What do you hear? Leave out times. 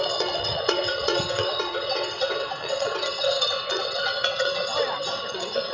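Bells hung on grazing zebu cattle ringing and clanking continuously, several tones overlapping in a shimmering jangle.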